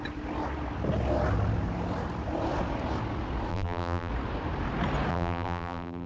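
Road traffic passing: a steady rush of car tyre and engine noise that swells and fades, then cuts off abruptly near the end.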